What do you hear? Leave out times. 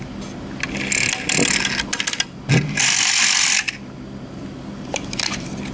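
A rotary telephone dial mechanism from a 1978 phone is worked by hand, giving about five short whirring runs as the dial springs back under its governor. Sharp mechanical clicks of its levers and contacts fall in between.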